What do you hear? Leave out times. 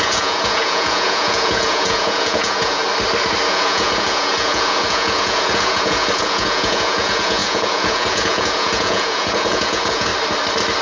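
Vintage Wear-Ever Popcorn Pumper electric hot air popper running: a steady blower whir with a quick, irregular crackle of kernels popping.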